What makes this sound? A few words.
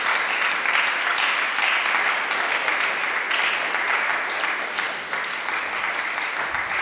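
audience applause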